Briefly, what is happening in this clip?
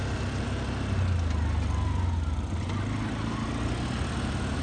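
Quad bike (ATV) engine running as it is ridden along a dirt track. The pitch is steady.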